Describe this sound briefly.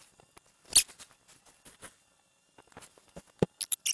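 Turning tool cutting a laurel oak hat blank spinning on a wood lathe.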